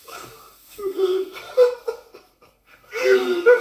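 A woman laughing in two bouts, one about a second in and a louder one near the end, with breathy pauses between.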